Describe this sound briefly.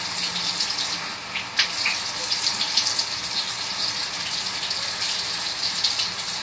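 Water running steadily from a bathroom faucet into the sink, with small splashes as hands cup water to the face.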